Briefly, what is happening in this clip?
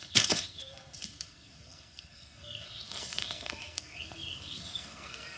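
A domestic cat shaking its head.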